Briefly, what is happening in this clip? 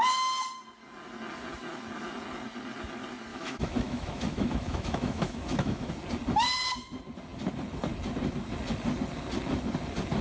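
SR S15 class 4-6-0 steam locomotive No. 847 hauling its train, heard from just behind the engine: a steady running noise that grows louder in two steps.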